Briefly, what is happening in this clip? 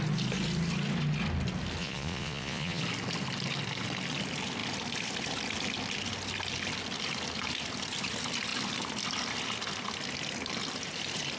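Water from a handheld shower sprayer rinsing shampoo out of hair over a salon shampoo basin: a steady hiss of spray and splashing. It comes on suddenly.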